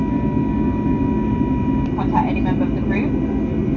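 Steady low rumble of a jet airliner's cabin in flight. A person's voice speaks over it from about halfway.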